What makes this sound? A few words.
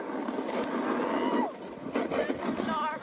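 sled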